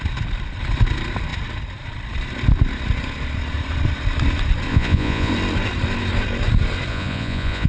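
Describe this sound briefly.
Enduro dirt bike engine heard up close from the bike itself, revving up and down continuously as it is ridden over a rough forest trail, with occasional sharp knocks from the bumpy ground.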